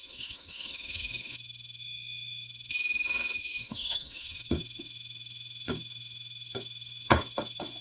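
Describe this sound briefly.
REM pod sounding its high, pulsing alarm tone, set off at its antenna, which the owner takes for a spirit touching the aerial.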